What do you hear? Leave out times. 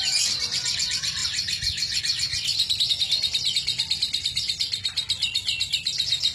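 Lovebird singing its long, unbroken 'ngekek' chatter: a fast, high-pitched run of short squeaky notes that goes on without a pause.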